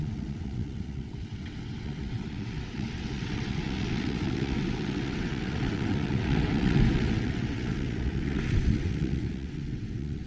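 Ocean surf washing in at the water's edge: a steady rushing over a low rumble that swells in the middle and eases near the end.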